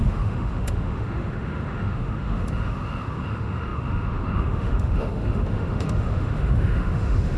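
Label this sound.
geese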